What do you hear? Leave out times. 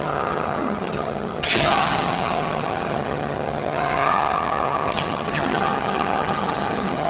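Kendo bout at close quarters.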